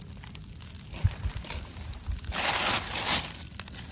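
A whole mullet grilling on a stick over a wood-and-charcoal fire, with dripping fat sizzling and crackling on the coals. A louder hiss swells about two and a half seconds in. A few low knocks, like wind on the microphone, come near the start.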